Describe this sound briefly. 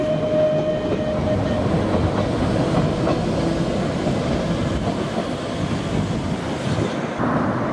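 Manx Electric Railway tramcars running on the track.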